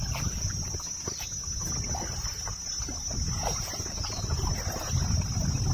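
Kayak paddling: soft paddle dips and water trickling off the blade, quiet and unhurried, under a steady high-pitched insect drone.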